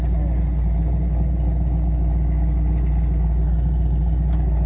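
Off-road wrecker's engine idling steadily and loudly, with a couple of faint ticks over it.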